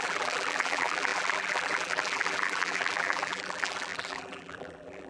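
Audience applauding, a dense patter of many hands clapping that thins and fades away over the last two seconds.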